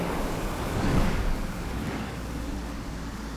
Close to the rails, train runs through, Traffic sound
Zoom H6
Taoyuan City, Taiwan, 12 August 2017